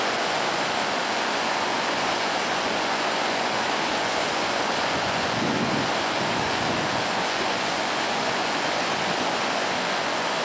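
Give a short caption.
Floodwater rushing and churning through breaches cut in a dirt road embankment, a steady, unbroken noise of turbulent water.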